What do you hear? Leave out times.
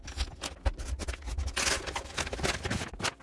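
Paper and cardboard packaging being handled and opened: a mailing envelope rustling.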